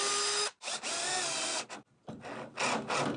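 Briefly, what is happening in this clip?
Cordless drill-driver running in repeated short bursts, drilling pilot holes and driving screws into the edges of a birch plywood drawer box. Between runs, the motor whine rises and falls, with sharp clicks from handling the wood.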